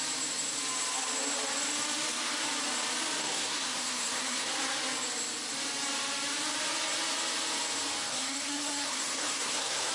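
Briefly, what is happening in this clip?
Small electric quadrotors buzzing in flight, their propellers and motors making a steady drone whose pitch wavers up and down as the rotors change speed.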